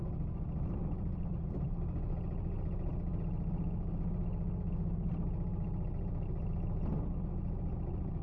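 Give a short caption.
Auto rickshaw engine running while under way, heard from inside the open cab along with road rumble.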